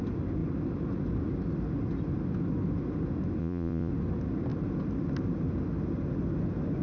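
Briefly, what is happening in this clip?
Cabin noise of a Boeing 737-800 with CFM56 engines during its final approach and landing: a steady, deep rumble of engines and airflow, with a couple of faint clicks.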